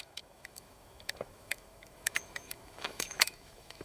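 Scattered light clicks and ticks at irregular intervals, a few with a short high ring, the loudest about three and a half seconds in.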